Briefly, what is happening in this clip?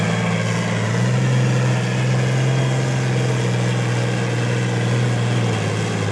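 Diesel engine of an International Harvester pulling tractor working hard under load as it drags a weight-transfer sled. The engine note is loud and continuous, rising and dipping slightly in pitch.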